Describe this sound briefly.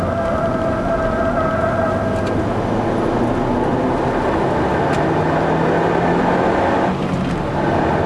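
Mazda 3 MPS's turbocharged 2.3-litre four-cylinder engine heard from inside the cabin under hard track driving.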